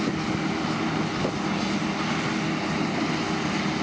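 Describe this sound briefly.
John Deere combine harvester running while cutting wheat: a steady engine and machinery hum with several held tones under a constant rushing noise from the threshing.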